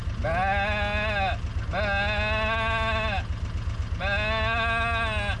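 Three long, even bawls like a calf calling, each about a second and a half, over a utility vehicle's engine idling with a steady low throb.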